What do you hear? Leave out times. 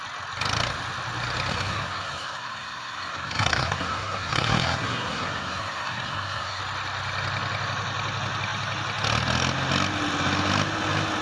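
Massey Ferguson 240 tractor's three-cylinder diesel engine working hard under load.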